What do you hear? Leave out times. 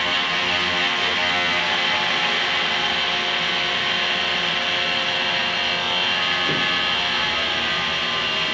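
Laser Lissajous curve maker running: a steady whirring hum made of several tones.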